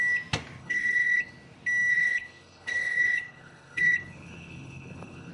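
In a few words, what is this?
microwave oven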